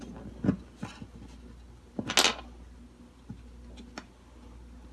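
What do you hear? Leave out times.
Scattered small clicks and taps of fingers working a string and bridge pin into an acoustic guitar's bridge, seating the string's end against the pin.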